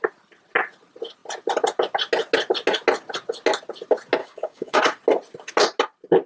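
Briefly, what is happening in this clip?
Hands working with parts.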